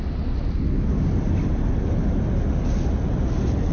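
Wind buffeting the microphone on the open deck of a tour boat under way, a loud steady rumble over the noise of the boat and the churning water, easing briefly near the end.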